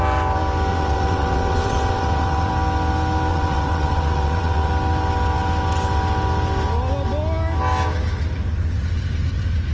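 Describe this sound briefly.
Amtrak GE Genesis diesel locomotives pulling a passenger train past, the horn sounding a chord over the low rumble of engines and wheels.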